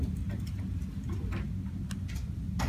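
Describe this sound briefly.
Scattered clicks of laptop keyboard typing over a steady low room hum.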